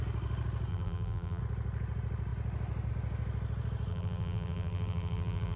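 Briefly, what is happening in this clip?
Hyosung GT250R's air-cooled four-stroke V-twin engine idling steadily, its engine in good running order.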